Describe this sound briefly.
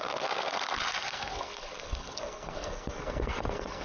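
Twin-shaft shredder chewing through a boxed toy and an inflated plastic swim ring.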